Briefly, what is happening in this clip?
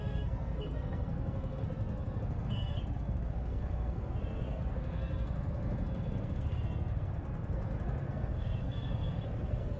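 Vehicle horns honking again and again in stopped traffic.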